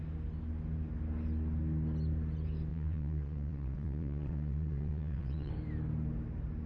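Several diesel locomotives hauling a heavy container freight train, their engines running with a steady, deep drone.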